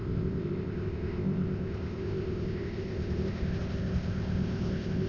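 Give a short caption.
Walker riding mower's engine running at a steady pitch while mowing, with a steady hiss from the cutting deck and grass-catcher system.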